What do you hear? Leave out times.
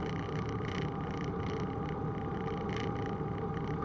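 Roland Aircraft Z602 ultralight's propeller engine running steadily at low taxi power, heard from inside the cockpit.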